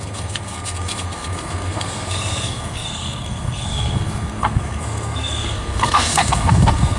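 Small flock of free-ranging backyard chickens clucking as they forage, with a short run of high, falling chirps in the middle and a burst of quick clucks near the end.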